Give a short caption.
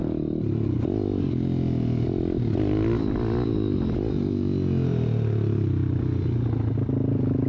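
Small single-cylinder four-stroke pit bike engine ridden along a street, its revs climbing and dropping again and again as the rider shifts and throttles.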